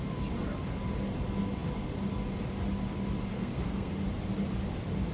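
Steady airliner cabin noise inside a Boeing 777-200LR: an even rush of air with a constant low hum.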